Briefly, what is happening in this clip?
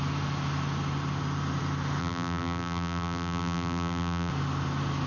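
Combine harvester engine running loud and close, with a steady hiss of wheat pouring through the unloading auger.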